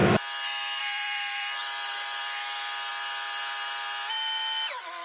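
The crane's engine noise sped up into a steady, high-pitched whine of several tones. It steps up in pitch about four seconds in and then glides back down near the end.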